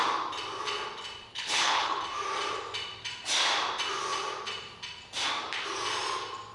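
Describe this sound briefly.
A set of pull-ups.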